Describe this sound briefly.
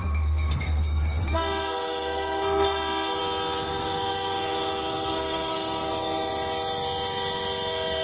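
Diesel locomotive's multi-chime air horn sounding for a grade crossing as the engine approaches.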